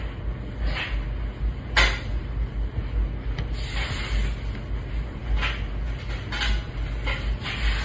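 Plastic shower liners and disposable Chux underpads rustling as they are spread and smoothed over a mattress by hand, with a sharp knock about two seconds in.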